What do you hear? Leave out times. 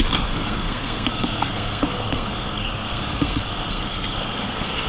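Night insects chirping steadily in quick repeated pulses, over a low rumble.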